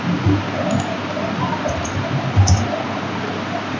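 A few faint computer mouse clicks, scattered, with a double click about two and a half seconds in.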